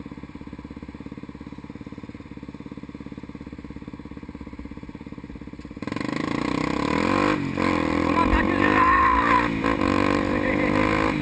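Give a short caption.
Honda XR 250 Tornado single-cylinder four-stroke engine idling steadily.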